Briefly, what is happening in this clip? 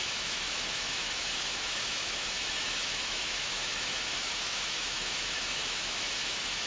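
Steady, unbroken hiss of escaping steam from a standing steam locomotive, with no exhaust beats, so the engine is not moving.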